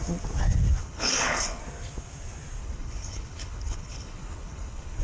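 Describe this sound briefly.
A metal farm field gate clanking a few times.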